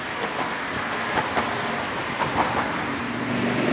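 Road traffic running across the Story Bridge deck, a steady rush of cars, with a deeper engine hum from a heavier vehicle building near the end.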